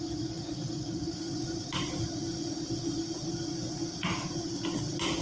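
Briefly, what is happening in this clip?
Steady hiss and low hum with a few sharp clicks spread through it, about five in all.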